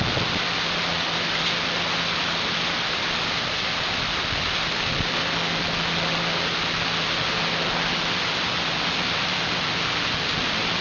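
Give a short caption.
Duckboat engine running under a steady wash of wind and water noise while under way on the river, with a low, even hum throughout.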